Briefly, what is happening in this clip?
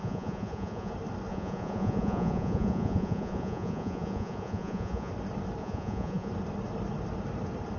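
Steady hum of idling lorry diesel engines and road traffic.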